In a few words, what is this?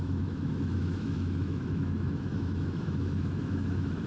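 combine harvester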